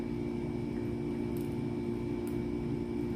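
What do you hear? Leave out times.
A small dog chewing a snack.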